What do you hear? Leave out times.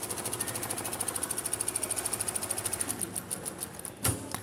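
Industrial CNC twin-needle sewing machine with a rotating head stitching at speed, a fast, steady needle hammering. The stitching stops and restarts several times.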